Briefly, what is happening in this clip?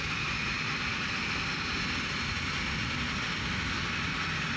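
Embraer Phenom 100 business jet's twin turbofan engines running at low thrust as the jet turns and lines up on the runway: a steady jet whine over a rushing hiss.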